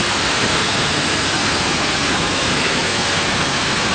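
Steady, even rush of water cascading down a waterfall, with no breaks or distinct splashes.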